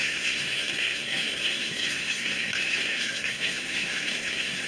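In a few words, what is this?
rain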